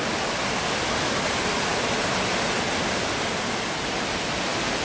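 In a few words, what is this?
hammer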